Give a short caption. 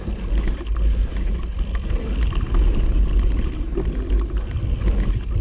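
Wind buffeting the microphone of a mountain bike's action camera, mixed with tyres rolling over packed dirt while riding a pump track.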